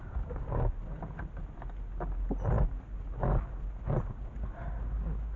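Handling and movement noise in a small aircraft's cockpit: a low rumble broken by a few knocks and rustles as the camera is moved about.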